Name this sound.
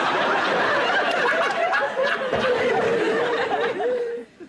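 audience laughter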